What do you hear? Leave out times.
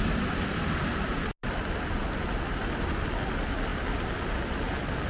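Steady rushing of floodwater in a rain-swollen urban stream.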